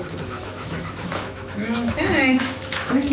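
A dog whining in short pitched whimpers, mostly in the second half.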